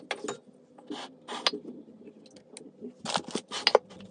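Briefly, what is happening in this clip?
Irregular clicks, taps and scrapes of things being handled in a kitchen, with a few sharper knocks, over a faint steady hum.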